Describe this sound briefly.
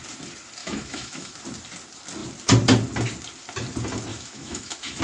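Diced chicken sizzling as it browns in a frying pan.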